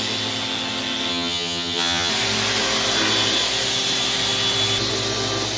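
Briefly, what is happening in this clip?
Electric random-orbit sander with a dust-extraction vacuum hose attached, running steadily over plywood panels: a constant motor whine over a hiss.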